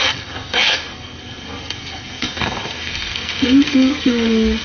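Diced tomatoes and jalapeño pepper going into hot oil in a nonstick frying pan: two loud spits of sizzle in the first second, then a steady frying sizzle. A short knock of pan or utensil comes about two and a half seconds in.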